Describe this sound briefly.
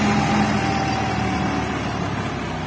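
Eicher 5660 tractor's diesel engine revving hard under load as the tractor, bogged in mud with a rotavator on the back, tries to drive itself out.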